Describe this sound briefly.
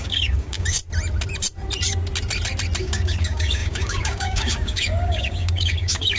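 Budgerigars chirping and chattering rapidly while mating, many quick high chirps close together, over a steady low hum.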